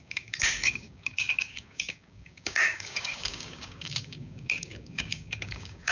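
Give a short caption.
Reloaded rounds in brass cases being snapped one by one into a moon clip on a handheld moon-clip loader.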